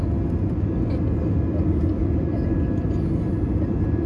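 Cabin noise inside an Airbus A320 under power: a steady, loud rumble of jet engines and airflow, with faint thin whining tones above it.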